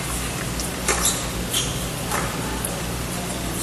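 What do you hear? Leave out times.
Tennis rally on an indoor hard court.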